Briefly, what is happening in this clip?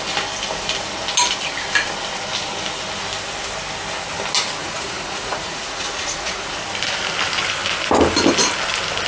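Eggs frying in a pan with bacon fat, a soft steady sizzle.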